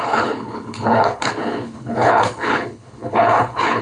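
Pen scratching across a sheet of paper in about five separate strokes, tracing around a hand.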